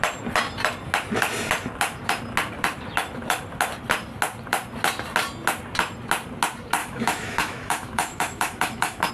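A knife blade tapped again and again against a husked coconut's shell to crack it open into halves: about four sharp knocks a second, each with a faint metallic ring. The knocks come a little faster near the end.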